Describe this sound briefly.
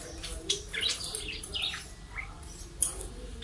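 Budgerigars chirping and chattering: many short, sharp chirps at irregular intervals.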